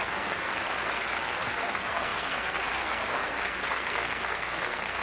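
Theatre audience applauding steadily and laughing in response to a comedian's joke.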